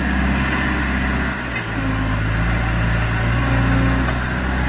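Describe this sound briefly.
Tractor engine running with a steady low drone that shifts in pitch and level a couple of times as it works across a steep hillside.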